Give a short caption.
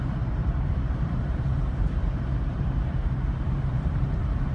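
A car's engine and road noise heard from inside the cabin while driving: a steady low hum whose pitch shifts now and then.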